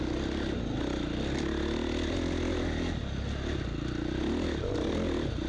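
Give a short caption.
Husqvarna enduro dirt bike engine running under load, its revs rising and falling continuously as the rider throttles along tight, rooty single track.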